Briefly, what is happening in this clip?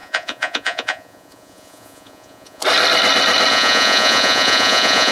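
Oil-film friction testing machine running: its electric motor turns a steel roller in engine oil against a loaded test sample, a steady hum with a rubbing, grinding noise.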